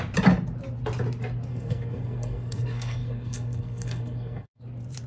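A garlic clove being prepared on a wooden cutting board: a few sharp knife knocks on the board at the start, then scattered faint crisp clicks as the papery skin is peeled off by hand, over a steady low hum.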